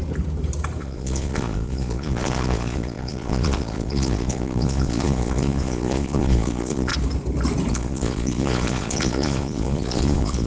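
Vehicle driving slowly over a rough dirt track, heard from inside: a steady low engine and road rumble with scattered knocks and rattles from the bumpy ground.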